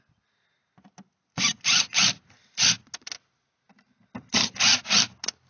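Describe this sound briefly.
Cordless drill/driver backing screws out of speaker rims in a fibreglass boat panel: about five short bursts of whirring, each broken into a few quick pulses, with quiet between them.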